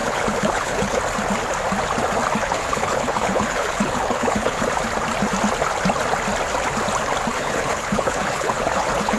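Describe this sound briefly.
Fast, shallow stream water rushing steadily over stones, a constant even hiss of flowing water.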